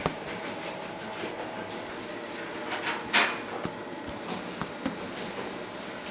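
Bakery work noise: rubbing and handling sounds over a steady background hum, with a few sharp knocks, the loudest about three seconds in.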